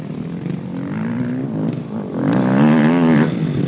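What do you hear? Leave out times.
Dirt bike engine revving up and down through the gears as it rides the track, its pitch rising and falling with the throttle. It grows loud each time it passes close, a few times, and fades between passes as it rides off across the jumps.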